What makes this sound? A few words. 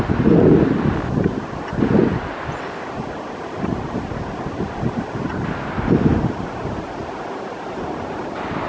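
wind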